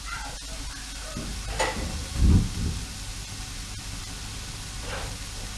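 Diced bacon sizzling steadily in a large pot over a low gas flame as its fat renders out. A sharp click comes just under two seconds in, followed by a short dull thud.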